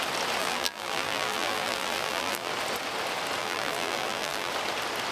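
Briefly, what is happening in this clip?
Steady rain falling on umbrellas and wet paving, an even hiss throughout.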